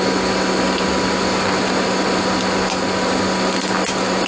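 A few short sharp clicks, mostly in the second half, as a replacement dual flip-flop IC is pressed into its DIP socket on a circuit board and the board is handled, over a steady electrical hum and hiss.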